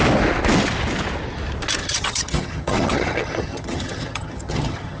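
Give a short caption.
Scattered gunfire: single shots at irregular intervals.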